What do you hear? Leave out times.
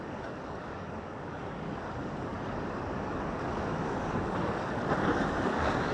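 Sea waves washing against a rocky shore.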